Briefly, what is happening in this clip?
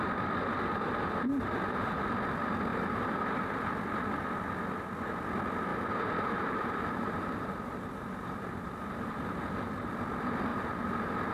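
Motorcycle engine running steadily at road speed, with road and wind noise swelling and easing.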